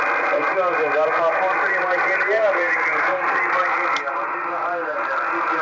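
Amateur radio voice on the 20-metre band played through a shortwave receiver: indistinct single-sideband speech in a narrow, thin band over steady hiss, with a brief click about four seconds in.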